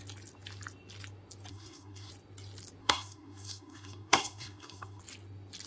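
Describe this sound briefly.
A metal spoon stirring and folding a thick, wet paste of ground mutton and chana dal with chopped onion and coriander in a bowl. It makes soft squelching and scraping sounds.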